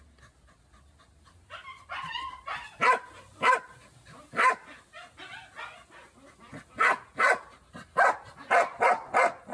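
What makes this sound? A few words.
dog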